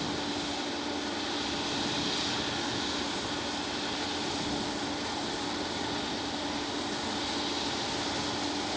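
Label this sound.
combine harvester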